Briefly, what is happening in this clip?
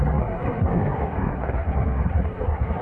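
Jeep's engine running, heard inside the cabin as a steady low rumble with a faint steady hum, and a couple of light knocks as the camera is handled.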